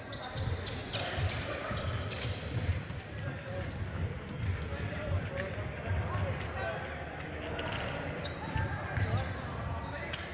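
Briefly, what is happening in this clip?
Basketballs bouncing on a hardwood gym floor, with players' voices echoing in a large sports hall.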